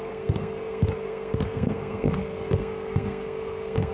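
Computer mouse clicking about twice a second, each click selecting one more hole in the CAM software, over a steady hum.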